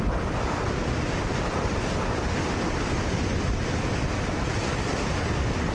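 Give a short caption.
Steady wind roar on the microphone of a Honda VTR250 motorcycle cruising at highway speed, around 105–115 km/h, mixed with engine and road noise.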